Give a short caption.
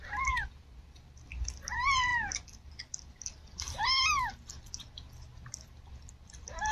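Newborn kittens mewing: about a dozen short, high cries that rise and fall.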